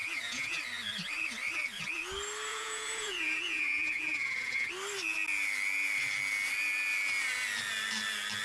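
Dremel rotary tool spinning a stainless steel wire brush against a cylinder head, scrubbing it clean to bare metal. A high motor whine that wavers up and down in pitch throughout.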